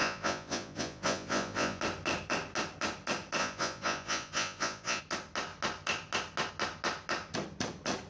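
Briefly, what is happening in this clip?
A kitchen knife mincing small fish on a round wooden chopping block.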